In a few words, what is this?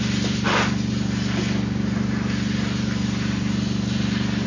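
electric motor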